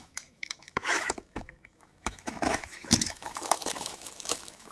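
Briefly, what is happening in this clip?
Paper and card-stock trading-card packaging being torn open and crinkled by hand, in irregular rustles and sharp clicks.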